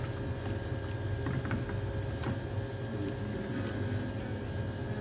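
A steady low machine hum, with a few faint short wet squishes and crinkles as a plastic-gloved hand rubs marinade into a whole raw chicken.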